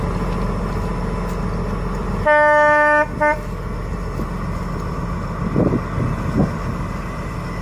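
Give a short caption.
D11H diesel locomotive running past at close range.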